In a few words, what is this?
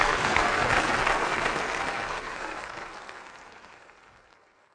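applause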